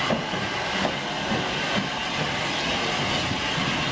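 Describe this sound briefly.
Southern Railway U class 2-6-0 steam locomotive moving off in reverse, with a steady hiss of steam from around its cylinders and a few soft beats.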